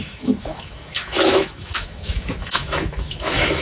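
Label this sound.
rooster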